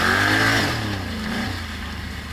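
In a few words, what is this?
ATV engine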